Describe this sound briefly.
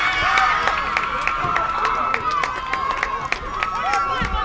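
Indistinct, overlapping voices of players and spectators calling out across an outdoor soccer field, with scattered sharp clicks.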